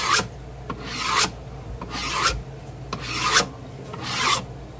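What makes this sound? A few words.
knife scraping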